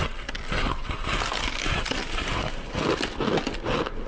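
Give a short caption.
Crunchy, powdery frozen ice (freezer-frost style) being bitten and chewed: a dense, continuous run of crackling crunches, bite after bite.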